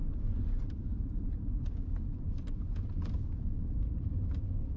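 Car cabin noise while driving: a steady low rumble of the engine and tyres on the road, with a few faint clicks.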